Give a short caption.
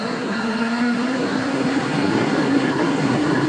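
HDTM-22 3-strand rope making machine running at high speed.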